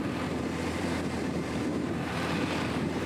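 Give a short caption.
ATV engine running at road speed, heard from the rider's seat.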